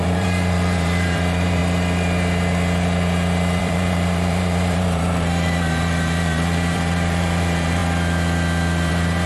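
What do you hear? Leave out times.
Kubota BX subcompact tractor's three-cylinder diesel engine running steadily while the loader bucket pushes snow, its pitch shifting slightly a few times.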